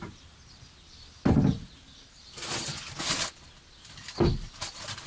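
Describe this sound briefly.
Stainless steel cooking pots being taken out of low storage and set on a kitchen counter.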